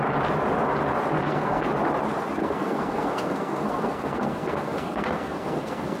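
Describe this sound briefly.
Rolling thunder from a positive cloud-to-ground lightning strike, slowly dying away over steady rain.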